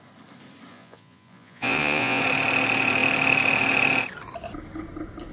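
Colchester metal lathe cutting a riser block. It starts abruptly about two seconds in, loud and steady with a high whine over noise. A little after four seconds it drops to a quieter, lower running sound with a faint regular pulse.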